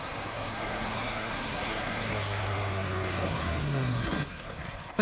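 A car engine running, growing steadily louder as it approaches and cutting off sharply near the end. Excited voices calling "hi" follow.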